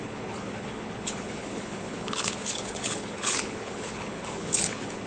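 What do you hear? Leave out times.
A person biting and chewing crisp food, fried chicken and pickled radish, close to the microphone.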